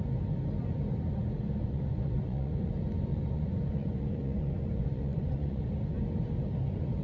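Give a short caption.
Cabin noise of a Boeing 737-800 on approach, heard from a seat over the wing: the steady roar of its CFM56-7B turbofan engines and rushing air, with a held engine hum of a few steady tones.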